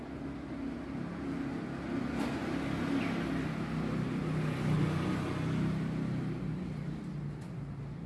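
Motor vehicle engine hum from city traffic, low and steady, growing louder to a peak about five seconds in and then easing off.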